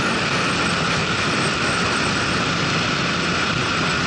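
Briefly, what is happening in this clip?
Motorcycle running at highway speed, heard from a camera mounted on the moving bike: a steady rush of wind over the microphone mixed with a steady engine drone.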